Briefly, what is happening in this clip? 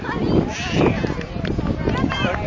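Shouted voices of players and spectators across a soccer field, with wind rumble and handling knocks on the camera microphone.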